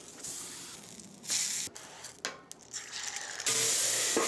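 Homemade pork breakfast sausage sizzling on a hot flat-top griddle as it is pressed flat, with a few metallic clicks. A louder hiss of steam comes near the end, with the patty under a metal dome.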